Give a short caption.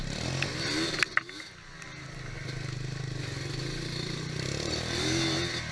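ATV engine running under way, its pitch rising and falling again and again as the throttle is worked.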